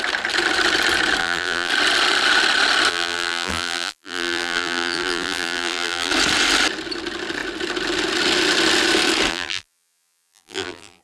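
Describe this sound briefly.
Lego Technic treadmill running.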